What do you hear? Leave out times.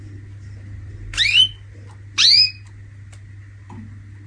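Pet canaries calling.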